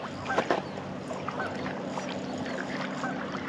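Water splashing in short bursts as a hooked fish thrashes at the surface while being reeled toward the bank, with geese honking in the distance.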